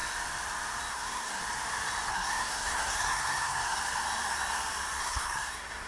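DJI Mavic Air 2 quadcopter's propellers buzzing steadily as it hovers low and descends, settling on the ground near the end with the motors still running.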